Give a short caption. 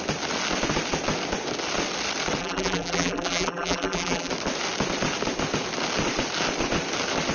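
Dense fireworks barrage: a continuous, rapid crackle of overlapping shell bursts and firecrackers with no gaps.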